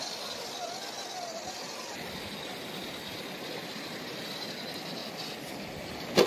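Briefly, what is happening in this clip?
Electric motor and gears of a Redcat Gen8 RC rock crawler whining, the pitch rising and falling with the throttle as it crawls over rock.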